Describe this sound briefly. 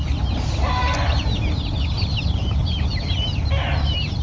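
A flock of young KUB kampung chickens peeping continuously in many short, high chirps, with a few lower clucks here and there.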